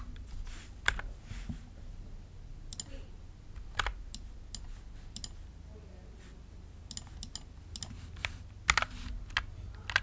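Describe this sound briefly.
Mechanical keyboard with Gateron Oil King v2 linear switches being typed on in uneven spurts.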